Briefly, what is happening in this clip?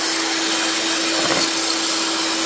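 Electric mixer running at a steady speed, its beaters whipping cream in a bowl.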